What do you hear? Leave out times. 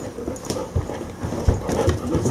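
A Bernese Mountain Dog moving about on a wooden floor close by.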